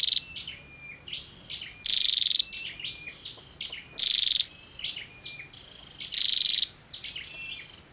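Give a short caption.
Tailorbird calling.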